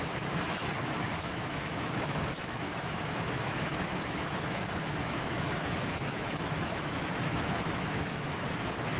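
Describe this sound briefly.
Heavy rain mixed with hail beating steadily on a window and its concrete sill: a dense, unbroken downpour with many small hits.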